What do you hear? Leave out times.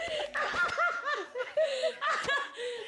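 A woman laughing hard, in quick repeated bursts.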